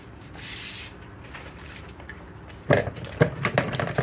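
Paper wrapper rustling and crinkling as a stick of butter is unwrapped by hand. There is a soft rustle about half a second in, then a quick run of crinkles near the end.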